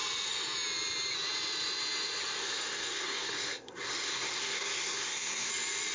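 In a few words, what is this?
RC excavator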